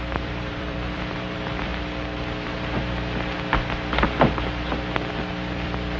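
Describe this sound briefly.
Steady hum and hiss of an old optical film soundtrack, with a few faint clicks scattered through it.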